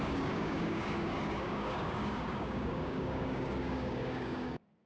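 Racing car engines running at speed on a track: a loud, steady engine drone with road and wind hiss. It cuts off suddenly near the end.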